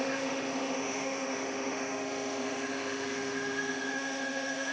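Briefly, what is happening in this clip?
Mini rice mill machine running steadily while hulling paddy: a constant machine whine with several steady tones over the rushing of grain and husk passing through it.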